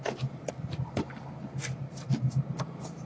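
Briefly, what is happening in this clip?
Scattered light clicks and taps of desk-top handling.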